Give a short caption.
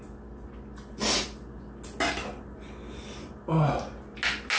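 Eating sounds: a metal spoon clinking and scraping against a ceramic bowl and the stew pot in sharp, separate clicks, some in quick clusters.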